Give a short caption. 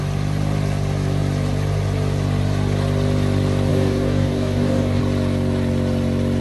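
Side-by-side UTV engine running loud and steady at nearly constant revs, its tires spinning and throwing mud while the machine sits stuck in the mud pit.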